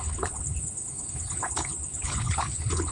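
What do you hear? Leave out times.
Splashing in the water as a hooked snakehead is played near the bank, a few short splashes and rustles. Under it runs a steady, high-pitched insect chorus that pulses quickly.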